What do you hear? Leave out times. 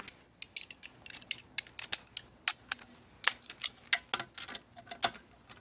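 Socket ratchet wrench clicking in quick runs with short pauses between them as it runs down the bolts of a manual transmission case.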